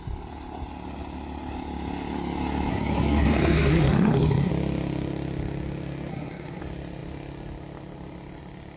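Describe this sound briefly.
Motorcycle passing by on the road.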